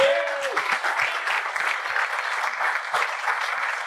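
A crowd of people clapping in applause, starting all at once and keeping up steadily, with one short whoop from someone in the crowd just as it begins.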